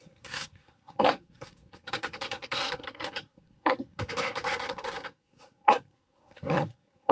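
Handling noises as a sticker-cutting machine and its material are moved about by hand: a run of scrapes and rustles, two longer scraping stretches of about a second each, and a few sharp knocks.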